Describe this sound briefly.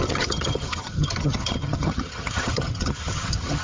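Irregular knocks and thumps of a freshly caught zander thrashing against the boat's floor, over a low steady rumble.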